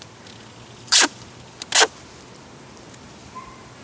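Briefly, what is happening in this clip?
A few sharp clicks and knocks from hooking up a trolling motor battery aboard a kayak.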